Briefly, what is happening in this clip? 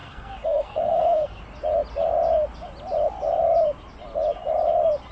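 Spotted doves cooing.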